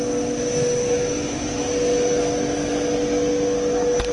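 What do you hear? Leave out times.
Polyethylene film blowing machine running.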